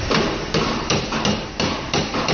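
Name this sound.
hammer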